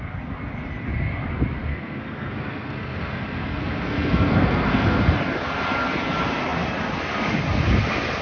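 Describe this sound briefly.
Airbus A350-900 airliner's Rolls-Royce Trent XWB jet engines on final approach with gear down, a rumble with a thin whine that grows steadily louder as the jet closes in and passes low overhead.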